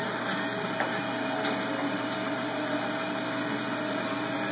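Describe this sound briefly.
Rostock-style delta 3D printer running a fast print: its stepper motors give a steady mechanical whine and hum as the head moves.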